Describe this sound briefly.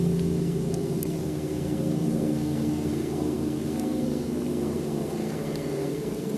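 A low, steady hum of several tones that slowly fades, with a few faint, short rustles of Cat5e wire pairs being untwisted by hand.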